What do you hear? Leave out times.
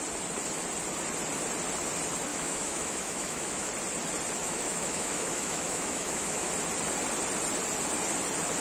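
Heavy rain pouring steadily, an even hiss.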